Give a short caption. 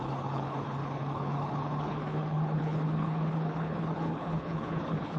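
Kawasaki motorcycle engine running while riding.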